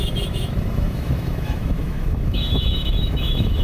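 Motorcycle riding through traffic: a steady low rumble of engine and road with wind on the microphone. A high steady tone sounds briefly at the start and again through the last second and a half.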